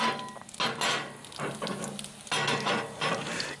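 Cast iron waffle iron clanking against the grill grate as it is handled, several sharp metal knocks, one with a brief ring, over a steady sizzle of food cooking on the hot grill.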